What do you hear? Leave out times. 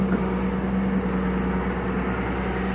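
Hyundai 210 excavator's diesel engine running steadily with a low, even hum while the boom and bucket swing.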